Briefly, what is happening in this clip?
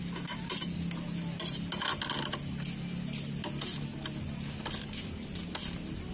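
Ratcheting spanner clicking in short irregular runs as it turns the bolts of a homemade puller drawing off a scooter's CVT variator roller boss, with occasional metal clinks. A low steady hum runs underneath and slowly fades.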